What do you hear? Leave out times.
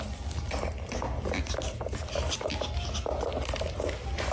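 Shih Tzu puppies mouthing and gnawing a spiky rubber ball and scrabbling on a padded mat: irregular small clicks, crunches and taps, with a steady low hum underneath.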